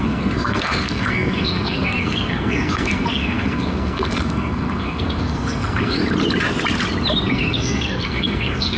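Small birds chirping and twittering in many short calls over a faint steady outdoor background, with a few sharp clicks about a half, two and a half and four seconds in.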